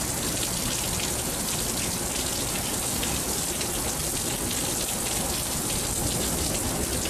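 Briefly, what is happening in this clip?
Heavy rain falling steadily in a thunderstorm: a constant hiss with many fine drop ticks, and no thunderclap standing out.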